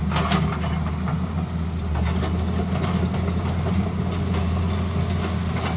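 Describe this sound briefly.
Hydraulic rock breaker on a Tata Hitachi crawler excavator hammering rock in several short spells of rapid blows, over the steady running of the excavator's diesel engine.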